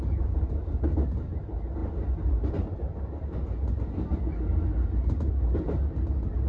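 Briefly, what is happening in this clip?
Ichibata Electric Railway 7000-series electric railcar running along the line, with a steady low rumble from wheels and track and a faint steady whine.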